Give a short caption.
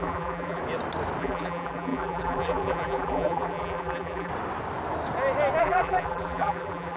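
Distant, indistinct shouts and calls of players across an open soccer field over a steady outdoor background, with a few sharp knocks.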